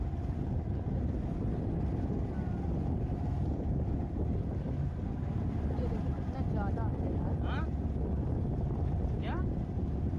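Motorboat engine running steadily as the boat crosses choppy sea, with wind on the microphone and water rushing and splashing beside the hull. A few short rising calls from voices come near the end.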